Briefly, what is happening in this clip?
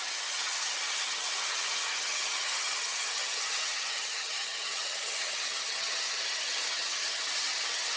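Plasma torch of a 120 A CNC plasma cutter hissing loudly and steadily while cutting 14 mm stainless steel.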